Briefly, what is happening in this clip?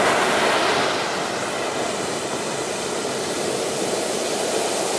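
Ocean surf: waves breaking on a beach and washing up the shore.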